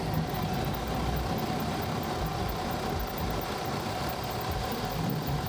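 Onboard sound of a radio-controlled car driving over tarmac: its motor running steadily with a constant tone over a rough rumble from the wheels and chassis.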